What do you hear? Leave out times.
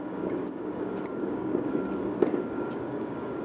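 Steady workshop background noise with a faint hum, broken by light clicks and knocks as the magnetic saw and metal work surface are handled and wiped down.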